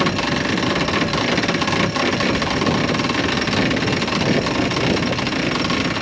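Electric cockpit winch running steadily as it hoists the mainsail halyard, a loud continuous mechanical rattle.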